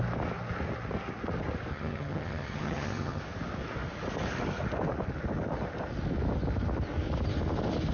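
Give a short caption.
Wind buffeting the microphone of a camera on a moving bicycle, with a rushing road noise.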